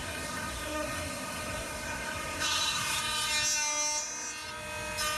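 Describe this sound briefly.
Dovetailing machine cutting dovetails in a board end. Two sharp clacks come first.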